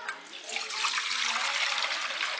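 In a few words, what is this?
water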